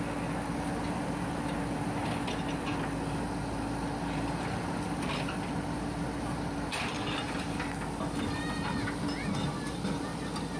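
JCB 3DX backhoe loader's diesel engine running steadily as the backhoe works through brick rubble, with a sharp knock about six and a half seconds in and several more knocks near the end.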